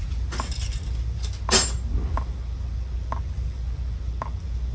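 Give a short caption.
Metal hand tools clinking and clattering: a wrench and socket at work on the steering rack's 18 mm mounting bolts, with scattered separate clicks and knocks over a low steady hum.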